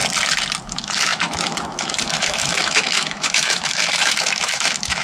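Crinkling and irregular light clicks as pipe fittings are handled.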